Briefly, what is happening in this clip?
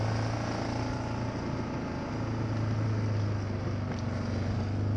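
ATV engine running steadily while under way, an even low engine note with no break.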